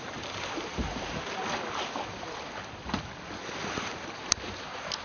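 Sea water rushing and splashing against the hull of an outrigger sailing boat under way, with wind buffeting the microphone. A sharp click sounds about four and a half seconds in.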